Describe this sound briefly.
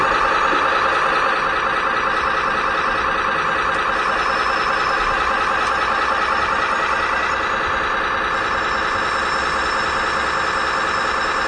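RC model construction machines running: a steady mechanical whirring.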